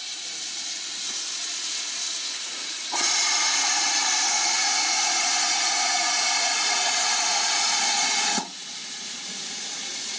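Steam hissing steadily from GWR 2-6-2T tank locomotive No. 4160 standing in steam. About two and a half seconds in, a much louder, steady rush of escaping steam starts, lasts about five seconds and cuts off suddenly.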